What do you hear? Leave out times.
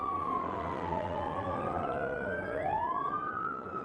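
Sirens of several airport fire trucks wailing at once, two or more overlapping tones slowly rising and falling out of step with each other, over the trucks' engine noise.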